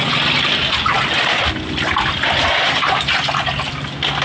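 Water sloshing with small irregular splashes in a metal basin of live fish under a wire-mesh cover, as the fish stir and the basin is handled.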